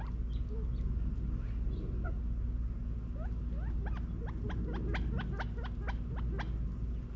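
California quail calling: a few faint notes, then a run of about a dozen short, sharp rising chirps that speed up over two to three seconds, over a steady low rumble.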